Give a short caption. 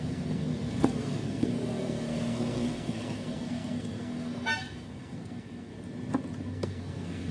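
Scissors cutting wooden ice cream sticks.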